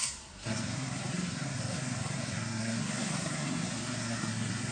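An engine running steadily at an even idle, its hum coming in suddenly under a second in.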